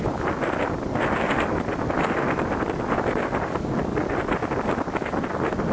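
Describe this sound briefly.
Wind buffeting a handheld camera's microphone while riding a bicycle along a road, a loud, rough rushing with brief dropouts.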